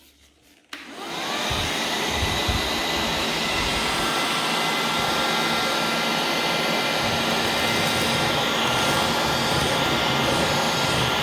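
Fakir AS 1037 NT 3.7 V cordless handheld vacuum switched on about half a second in, spinning up quickly and then running steadily with a high whine while it sucks up a small pile of fine dust.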